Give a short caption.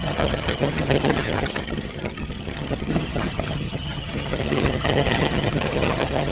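Mountain bike descending a rough forest singletrack at speed: continuous tyre and wind rush on an action camera, with frequent knocks and rattles from the bike over bumps and roots.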